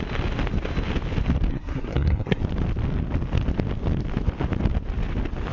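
Wind buffeting the microphone of a moving vehicle, a steady loud rumble and flutter mixed with road noise.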